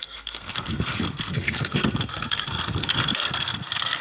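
Small plastic toy trucks rolling over rough cement, their wheels and bodies rattling in an uneven rumble that starts about half a second in.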